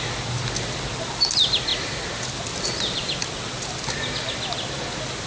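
A small bird chirping: three short runs of quick, high, falling notes, the loudest about a second in, over faint outdoor background noise.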